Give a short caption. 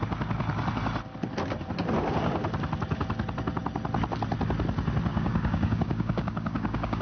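Helicopter on the ground with its rotor still turning, the blades beating in a rapid, even rhythm over the turbine's running sound.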